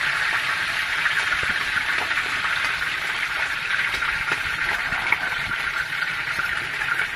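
Marinated queenfish fillets sizzling in a pan, a steady frying hiss, with a few light clicks as a spatula moves the fish.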